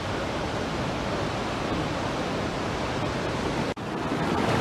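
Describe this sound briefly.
Steady rushing of a waterfall and rocky stream.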